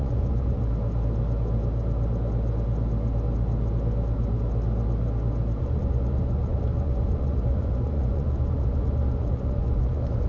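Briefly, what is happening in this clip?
Steady low mechanical hum with a few faint steady tones over it and a couple of faint ticks.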